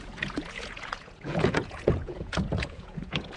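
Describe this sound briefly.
Water splashing and slapping against a fishing kayak's hull.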